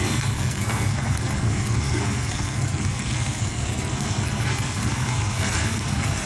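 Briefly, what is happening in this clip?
Eggs and eggplant frying in a pan, sizzling steadily.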